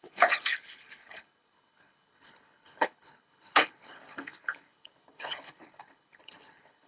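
Metal ladle stirring thick sambar in a stainless steel pot, with scattered short clicks and scrapes of the ladle against the pot.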